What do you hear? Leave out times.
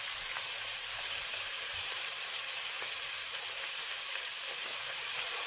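Marinated pork slices frying in hot oil in a pan: a steady sizzle that gradually quietens.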